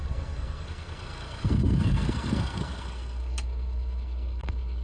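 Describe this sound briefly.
Daihatsu Hijet kei truck's three-cylinder engine idling steadily.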